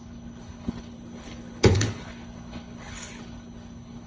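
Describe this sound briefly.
Workshop handling noise of hand tools being set down and moved.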